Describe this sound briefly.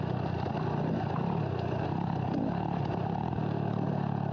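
Dirt bike engine running under way on a trail ride, its pitch rising and falling with the throttle.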